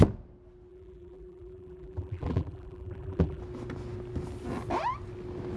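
Hinged fiberglass seat lids over a boat's under-couch storage compartments being shut and lifted: a sharp thunk about a quarter second in, two lighter knocks a little under a second apart near the middle, and a short squeak near the end.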